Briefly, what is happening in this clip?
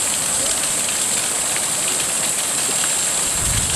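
Steady rushing hiss of a small waterfall and stream falling into a rocky pool.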